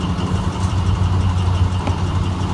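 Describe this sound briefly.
Yellow conventional school bus's engine running steadily at low speed as the bus drives slowly past close by.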